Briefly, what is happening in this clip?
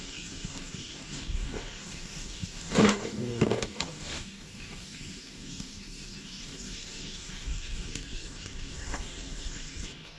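Hot cooking oil sizzling and frying in a wok over a wood fire, with scattered small clicks of a spoon and utensils.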